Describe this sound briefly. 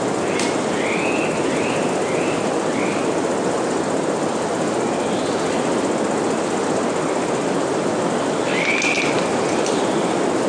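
Wind moving through pine trees as a steady hiss.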